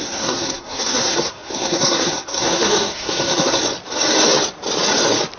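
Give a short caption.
Bucksaw cutting through a fallen conifer log by hand.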